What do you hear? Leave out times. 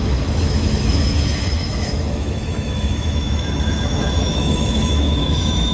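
Norfolk Southern freight train rolling past, with a steady low rumble of cars on the rails and high-pitched wheel squeal.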